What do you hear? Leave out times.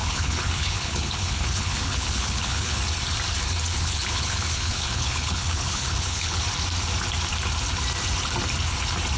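Hot oil sizzling steadily around stuffed flour pastries (irachi pathiri) deep-frying on medium flame, with fine crackles throughout.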